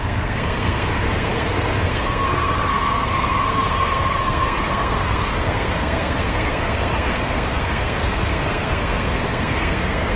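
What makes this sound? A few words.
train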